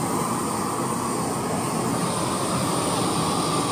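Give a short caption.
Large handheld gas torch burning with a loud, steady rushing flame as it scorches the surface of carved pine.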